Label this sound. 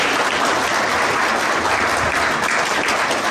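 applause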